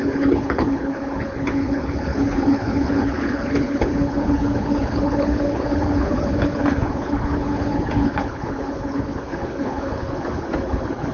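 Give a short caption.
Seaton Tramway narrow-gauge electric tram running along the track, heard from on board: a steady hum from the running gear, with scattered sharp clicks of the wheels over the rails.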